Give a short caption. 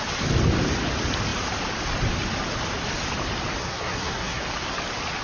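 Wind buffeting the microphone.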